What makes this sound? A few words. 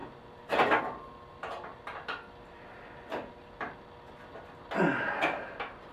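wrench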